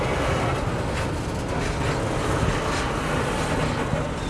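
Last wagons of a container freight train rolling past and away: a steady rumble of wheels on rail that eases off slightly, with a few faint clicks.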